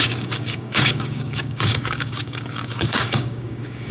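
Oracle cards being handled and shuffled, giving about five short, sharp snaps of card stock spread across the span, over a faint steady low hum.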